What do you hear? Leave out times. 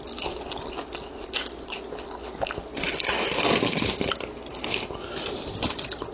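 Close-miked chewing of crispy french fries, with small crunches and wet mouth clicks.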